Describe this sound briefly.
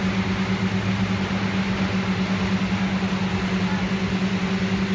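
Motorboat engine running steadily at speed while towing.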